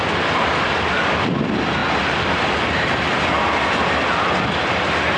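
Freight train of loaded open wagons rolling past on the far track, its wheels on the rails making a steady, even noise.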